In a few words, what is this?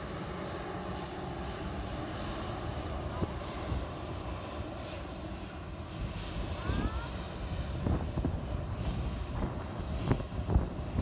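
jet airliner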